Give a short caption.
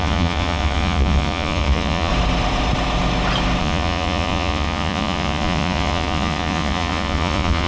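PACCAR PX-8 8.3-litre diesel of a Peterbilt 337 crane truck idling steadily while its hydraulic knuckle-boom crane is worked.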